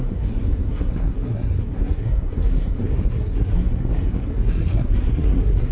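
Steady low rumble inside a New York City Q train subway car while it runs, with faint irregular clicks and rattles over it.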